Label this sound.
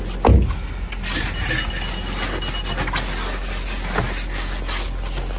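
snow brush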